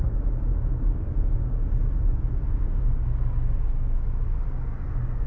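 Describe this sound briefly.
Car driving with a steady low road and engine rumble.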